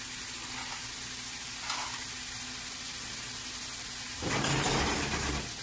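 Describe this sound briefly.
Diced bacon sizzling steadily in a cast-iron skillet. A few sharp metallic clinks from the small steel prep cups and utensils cut in.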